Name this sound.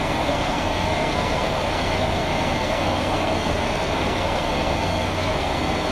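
truck engine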